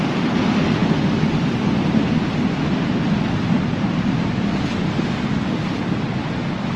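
Sea surf breaking and washing over a rocky shore: a steady rushing noise.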